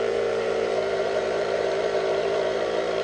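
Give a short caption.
Electric scroll saw running steadily while thin 5 mm plywood is fed through its blade, with a rougher cutting sound that comes and goes over the motor's hum.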